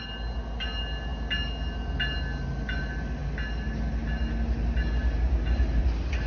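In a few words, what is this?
train bell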